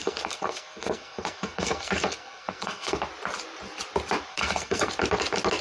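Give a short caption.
A metal spoon stirring a thick paste of instant coffee, flour and vinegar in a small tub.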